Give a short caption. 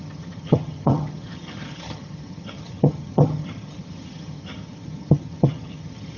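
Chest percussion.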